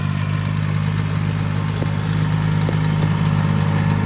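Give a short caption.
Yanmar 1610 three-cylinder diesel tractor engine running steadily under load while pulling a hay rake.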